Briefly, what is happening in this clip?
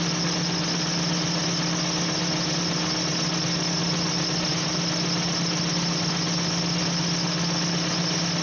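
Jeep YJ engine held at a fast idle of about 2,000 RPM on the hand throttle, running its belt-driven Sanden AC compressor converted for onboard air, with a steady high-pitched squeal over the engine's hum.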